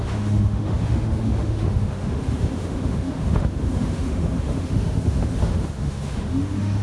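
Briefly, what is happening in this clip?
Jet ski engine running at speed across waves, its note stepping up and down again and again as the throttle and load change. Wind buffets the microphone and water rushes and splashes against the hull throughout.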